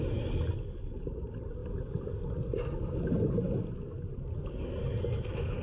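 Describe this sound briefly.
Strong spring current rushing past an underwater camera in its housing.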